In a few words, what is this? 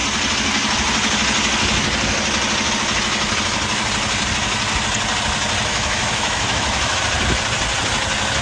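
truck wash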